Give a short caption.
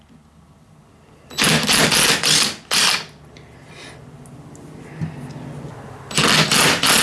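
Cordless DeWalt impact driver hammering in several short bursts, backing off the fasteners of a worn ball joint on a Ford/Lincoln front upper control arm. Lighter metal clicks and clinks follow as loose bolts and parts are handled.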